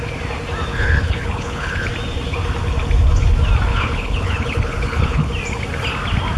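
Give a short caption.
Many water birds calling from the trees at once, a steady chatter of short, quickly falling calls.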